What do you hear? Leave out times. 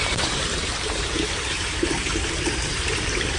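Shallow woodland brook trickling faintly.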